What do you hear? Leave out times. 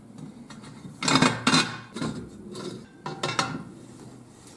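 Steel vise parts clinking, scraping and knocking against each other as they are handled and fitted together, with a bolt and wrench on the jaw. The sound comes in scattered clicks and short bursts of clatter.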